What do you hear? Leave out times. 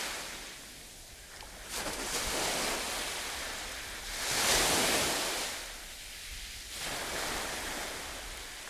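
Small waves washing onto a beach.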